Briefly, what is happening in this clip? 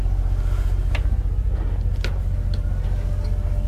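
Scattered light knocks and clicks, about half a dozen, from footsteps and handling as a person climbs down through a deck hatch into an engine room, over a steady low rumble with a fast pulsing.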